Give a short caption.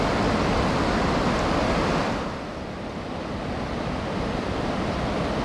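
Steady rush of river water pouring over a low weir, with wind rumbling on the microphone.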